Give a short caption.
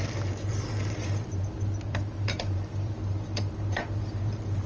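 A few sharp metallic clicks.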